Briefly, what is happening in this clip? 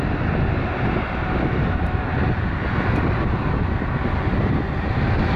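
Airbus A350-1000's Rolls-Royce Trent XWB turbofans running at taxi power as the airliner rolls past, a steady jet engine noise with a hiss on top.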